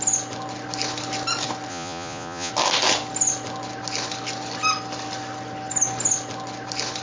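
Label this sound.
monkey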